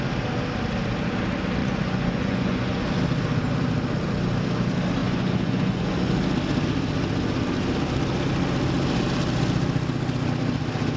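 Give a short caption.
CSX EMD GP38-2 and GP40-2 diesel-electric locomotives working a cut of boxcars close by, their diesel engines running under load with a steady drone.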